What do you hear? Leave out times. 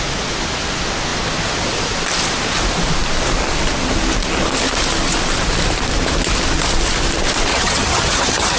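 Footsteps crunching and rustling through fallen leaves on a forest floor, with scattered sharp snaps and cracks of twigs.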